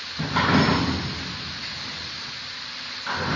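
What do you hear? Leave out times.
Spindle-less veneer peeling lathe rounding a log over a steady machine hum.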